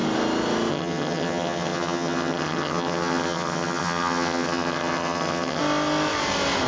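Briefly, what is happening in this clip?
Nissan 350Z's 3.5-litre V6 running hard at speed on a track.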